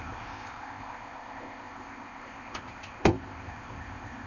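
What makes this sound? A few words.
motor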